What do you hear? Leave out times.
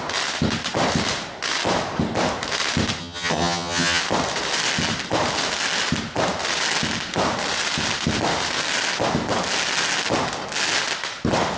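Consumer fireworks firing in rapid succession.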